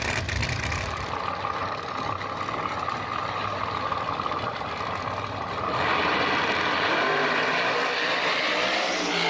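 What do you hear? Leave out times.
Supercharged and nitrous drag race cars' engines.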